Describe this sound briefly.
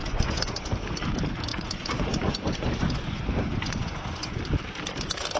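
Mountain bike descending a rocky dirt trail: wind buffeting the camera's microphone and a steady low rumble from tyres rolling over dirt and rock, with frequent sharp clicks and clatters from the bike rattling over the bumps.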